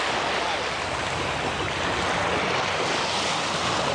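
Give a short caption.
Small surf breaking and washing up on a sandy beach, a steady rushing wash, with wind buffeting the microphone.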